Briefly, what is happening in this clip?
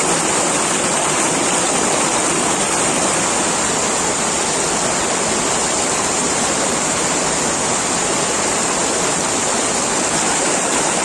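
Mountain stream rushing over boulders, a steady wash of water.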